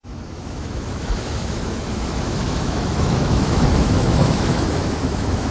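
Surf washing up a sandy beach, a steady rushing noise mixed with wind rumbling on the microphone, slowly building in level.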